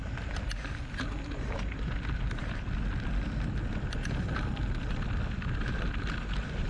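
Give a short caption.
Wind rushing over the microphone of a camera riding along on a moving mountain bike, with the bike rattling and a run of sharp clicks from the bike over rough ground part-way through.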